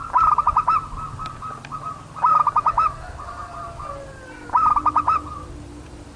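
Zebra dove (perkutut) singing: three bursts of quick staccato coos, about two seconds apart.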